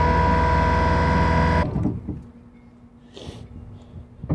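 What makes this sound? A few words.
electric motor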